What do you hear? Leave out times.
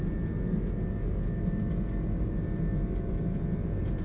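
Airbus A330-200's jet engines running at high thrust on the takeoff roll, heard from inside the cabin as a loud, steady rumble with a few steady whining tones over it, together with the low roar of the wheels on the runway.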